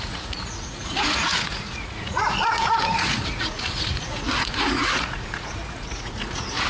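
A tent zip being pulled along the fabric of a flattened Eurohike Teepee tent, in short rasping strokes, once early on and again near five seconds in. In between, about two and a half seconds in, the loudest thing is a brief run of high-pitched animal-like calls, a few short notes.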